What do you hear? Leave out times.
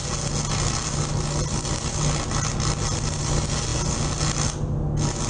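Stick welding arc crackling and sizzling steadily as a weld bead is run on steel.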